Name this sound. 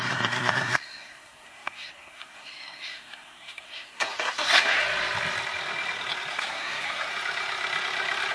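outboard motor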